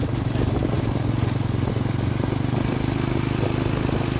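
Small motorcycle engine running steadily while riding along at low speed.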